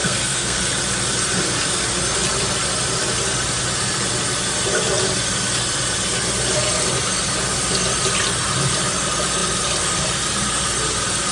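Kitchen faucet running steadily into a stainless steel sink while a wet T-shirt is rinsed and squeezed by hand under the stream.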